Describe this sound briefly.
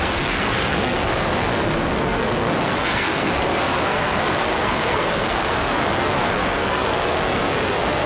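Steady rush of airflow and propeller noise on an RC plane's onboard camera microphone in flight.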